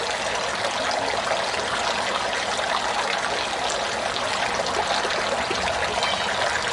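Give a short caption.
Steady trickle of running water from a garden fountain.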